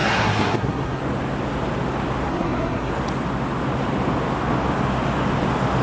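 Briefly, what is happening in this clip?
Fokker 50 twin-turboprop flying low overhead on approach, its propellers and engines giving a steady droning tone that grows louder.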